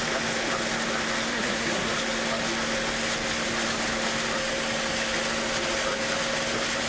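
Vehicle engine running at a steady pitch as it drives through water, over a constant rushing hiss.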